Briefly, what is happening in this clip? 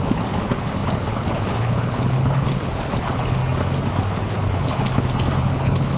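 Steady rain falling on a yard.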